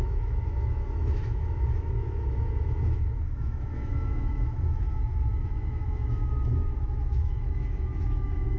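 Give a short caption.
Uijeongbu light rail train (Siemens VAL 208 rubber-tyred car) running between stations, heard from inside the car: a steady low rumble with a motor whine and a few faint clicks.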